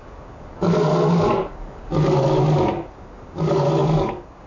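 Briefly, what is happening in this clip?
Male African lion roaring: six roars in a bout, the first two long and loudest, the later ones shorter and quieter.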